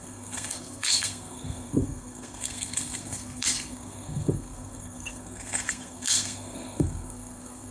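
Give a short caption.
Kitchen preparation noises.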